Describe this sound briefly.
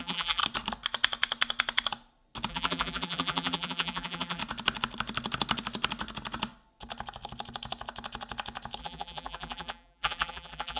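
Fast typing on a Durgod Venus 60% mechanical keyboard with Cherry MX Brown switches, thick PBT double-shot keycaps and an aluminum plate.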